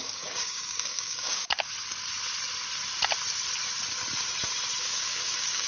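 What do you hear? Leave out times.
Beef pieces frying in oil with blended onion paste in a nonstick karahi: a steady sizzle with a few sharp ticks, as the meat is browned (bhuna) with the onion paste.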